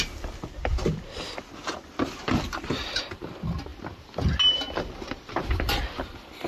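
Footsteps of several people scrambling over boulders: irregular knocks and scrapes of shoes on rock, with clinks of metal gear swinging on their packs and one short metallic ring about four and a half seconds in.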